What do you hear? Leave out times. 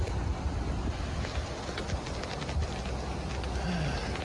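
Steady rushing noise of a whitewater river running below, with a rumbling low end and scattered faint clicks.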